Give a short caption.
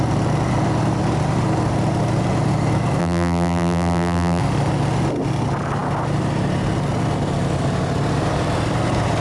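ATV engine running steadily at trail-riding speed, heard from on board.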